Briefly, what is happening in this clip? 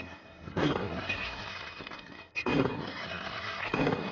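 Fireworks going off in rapid clusters of bangs and crackling.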